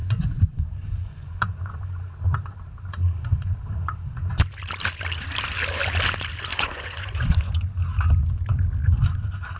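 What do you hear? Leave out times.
Wind buffeting the microphone of a small sailing dinghy's mast camera as the dinghy capsizes.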